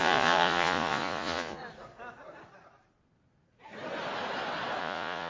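Studio audience laughing after a punchline, fading out about two seconds in. A short dead-silent gap follows, then a quieter, steady crowd noise for the rest.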